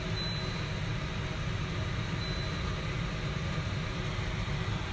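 Steady low mechanical rumble with a faint, even hum over it, unchanging throughout, like a motor or fan running.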